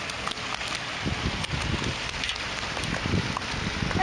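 A landed patin catfish flopping in a landing net on the grass: a few soft thuds and rustles over a steady hiss.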